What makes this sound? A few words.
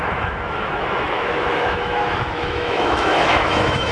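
jet aircraft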